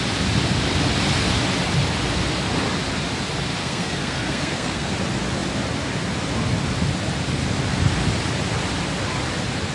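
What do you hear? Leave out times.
Heavy rain and strong wind of a tropical thunderstorm.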